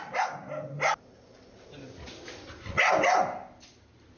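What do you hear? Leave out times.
Dogs barking rapidly and repeatedly at a cobra, an alarm-and-attack barking.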